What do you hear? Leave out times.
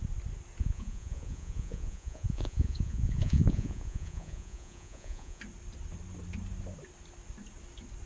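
Low, uneven wind rumble on the microphone with scattered small clicks and knocks of gear being handled in an aluminum fishing boat.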